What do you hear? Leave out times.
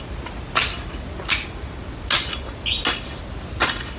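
A long-handled garden hoe chopping into soil.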